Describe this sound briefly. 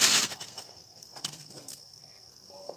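Outdoor ambience of a steady, high-pitched insect drone with faint, distant chatter of voices.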